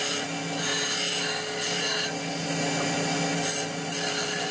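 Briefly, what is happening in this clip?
Belt grinder running, its sanding belt grinding a knife's white handle pressed against it: a steady motor hum under a rasping hiss that dips briefly now and then as the handle is shifted.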